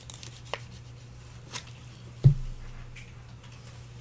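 Cardboard trading cards and plastic card sleeves being handled, with light rustles and ticks. There is one sharp thump about two and a half seconds in.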